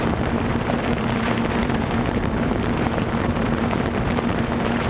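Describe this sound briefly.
Blade 350 QX2 quadcopter's brushless motors and propellers heard through its onboard GoPro during a steady climb: a constant motor hum with wind rushing over the microphone.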